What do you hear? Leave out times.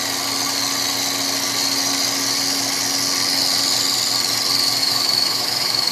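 Sherline benchtop milling machine running, a steady high motor whine over a low hum.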